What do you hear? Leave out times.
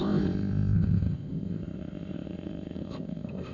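Small kids' dirt bike engines.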